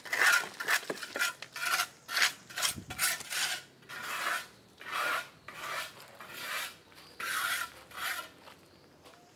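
Handling noise on a phone's microphone: fingers rubbing and scraping against the phone as it is moved about, in irregular strokes about one or two a second.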